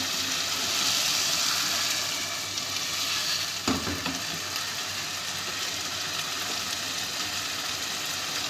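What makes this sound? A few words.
frying food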